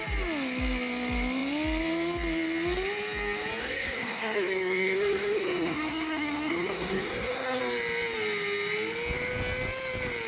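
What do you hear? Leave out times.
Power cutting tool running continuously as it cuts through the steel outer sill panel of a car body.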